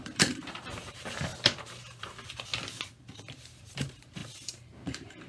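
Paper rustling and sliding on a tabletop as a scrap sheet is brought in and handled, with a couple of sharp taps about a half and one and a half seconds in.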